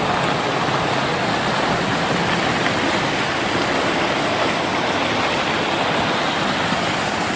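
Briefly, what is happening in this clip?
A hearse and police cars driving slowly past: a steady wash of engine and tyre noise.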